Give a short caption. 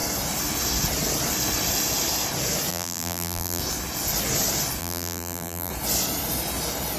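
Gas welding torch flame running with a steady hiss as it heats a dented spot on a steel two-stroke expansion chamber, gently, to work the dent out for a cosmetic finish.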